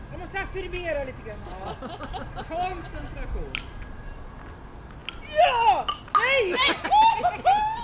Kungsholmen, Stockholm, Suecia - Playing Kubb
Joves jugant al joc de bitlles Kubb.
People playing Kubb.
Gente jugando al Kubb
Stockholm, Sweden, August 2016